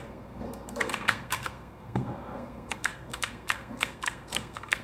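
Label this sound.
keyboard and mouse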